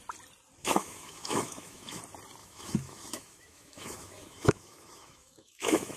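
Small wooden boat being paddled through dense swamp grass and floating water lettuce: irregular swishes and rustles of the paddle and bow pushing through the plants, with a single sharp knock a little before four and a half seconds in.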